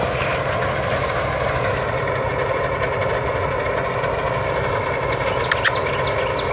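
A steady engine hum, with two sharp clicks close together about six seconds in.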